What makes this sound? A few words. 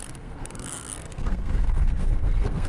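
boat engine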